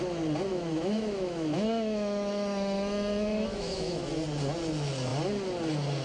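Racing kart engine heard onboard, revving up and down through corners: the pitch dips and climbs several times, holds steady at high revs for about two seconds on the straight, then drops sharply and picks up again.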